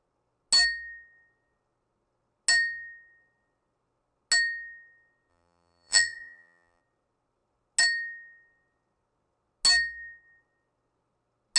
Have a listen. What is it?
Sound effects > Objects / House appliances
FOODGware-Blue Snowball Microphone, CU Glass Toasts, Single Dings Nicholas Judy TDC
Single glass toast dings. 'Cheers!'.